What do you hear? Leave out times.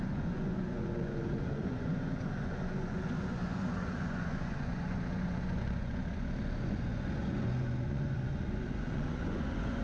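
BMW R1250GS boxer-twin engine running steadily at cruising speed, mixed with even wind and road noise.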